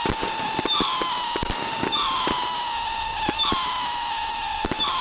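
Firework batteries firing: whistling shots go off about every 0.7 s, each whistle starting a little higher, dipping and then holding, so that they overlap, over a steady run of sharp cracks from the launches.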